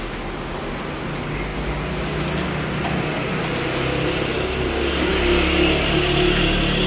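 HP laptop keyboard keys tapped in a few short clusters of clicks. Under them runs a steady low hum that grows louder near the end.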